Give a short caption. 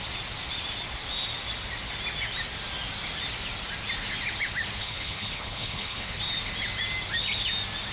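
Dawn countryside ambience: birds calling.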